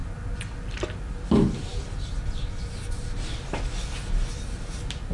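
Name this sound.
knife sharpening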